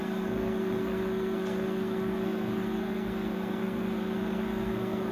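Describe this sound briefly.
Steady low electrical hum, with a few faint ticks.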